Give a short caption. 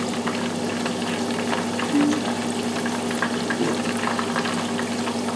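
Chicken wings deep-frying in a pot of hot oil: a steady crackling sizzle, with a few short light clicks.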